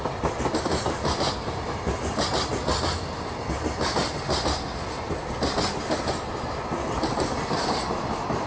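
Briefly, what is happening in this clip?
Container flat wagons of a freight train rolling past without stopping. Their wheels click over the rail joints in a steady, repeating clickety-clack over a continuous rumble.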